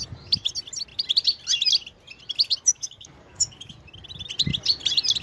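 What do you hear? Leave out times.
European goldfinches twittering: a continuous run of quick, high chirps and trills, broken by a few short pauses.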